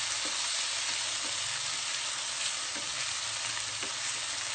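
Canned tuna with garlic and onion sizzling steadily in a nonstick frying pan over low heat, a wooden spatula stirring it with a few soft knocks and scrapes against the pan.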